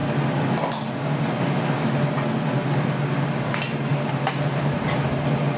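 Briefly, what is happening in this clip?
Steady roar of the glass studio's furnace burners, with a handful of light metallic clinks as the steel blowpipe is rolled along the bench arms.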